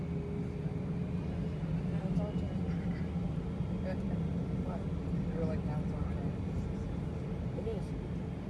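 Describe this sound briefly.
Airbus A320 engines at taxi power, heard inside the cabin: a steady low rumble with a constant humming tone over it.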